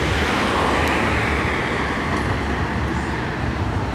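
Road traffic: a vehicle passing, its noise swelling and then fading over a couple of seconds, over a steady low rumble.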